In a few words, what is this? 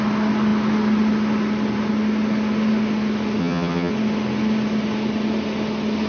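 tractor engine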